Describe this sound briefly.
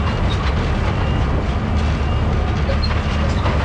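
The 12-ton tracked unmanned RACER Heavy vehicle running, heard from on top of its hull: a steady low rumble of drive and tracks.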